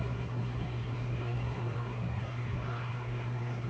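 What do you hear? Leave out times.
Electric hair clippers running with a steady low buzz as they are drawn through a dog's coat.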